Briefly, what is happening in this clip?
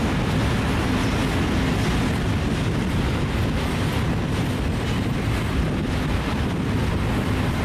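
Freight train of hopper wagons rolling past, a steady rumble of steel wheels on rail with faint clicks over the rail joints.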